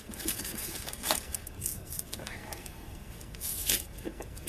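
Two glued layers of coated cardboard being peeled and torn apart. It comes as a few short tearing, scraping bursts, the loudest near the end.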